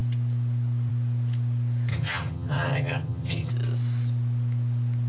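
A few faint light clicks, the sharpest just under two and a half seconds in, followed by a brief wordless vocal sound, over a steady low hum.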